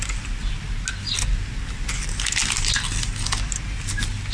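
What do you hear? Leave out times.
Small plastic Lego pieces clicking and knocking as they are handled and pressed together.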